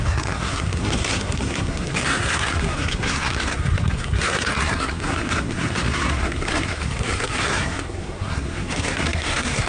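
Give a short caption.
Clear plastic bag crinkling and rustling as it is handled, in several separate bouts.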